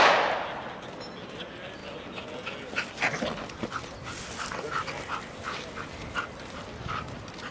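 A single loud blank-pistol shot that rings out for under a second, followed a couple of seconds later by a dog's repeated short high whines and yips.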